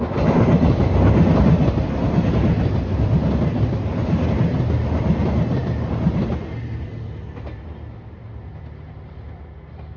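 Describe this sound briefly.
JR Shikoku 2700 series diesel multiple unit passing close by at speed.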